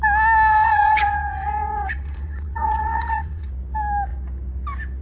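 A toddler blowing through the whistle mouthpiece of a plastic toy car: a long, steady whistle note, then a shorter one and a brief one, followed by a few short rising chirps near the end.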